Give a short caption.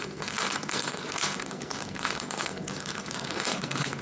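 A stickerless plastic 3x3 Rubik's Cube being scrambled by hand: its layers are twisted quickly over and over, giving a fast, irregular run of plastic clicks and rattles.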